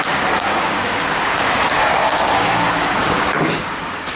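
Handling noise from a camera being moved closer and set down: a few light clicks and knocks over a low rustle, growing quieter near the end.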